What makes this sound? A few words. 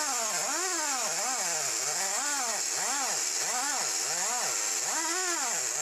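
air sander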